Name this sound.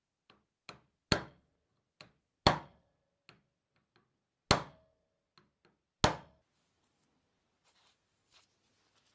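sandpaper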